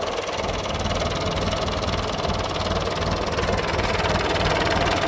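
Old tractor engine running steadily under way, growing gradually louder as the tractor comes closer.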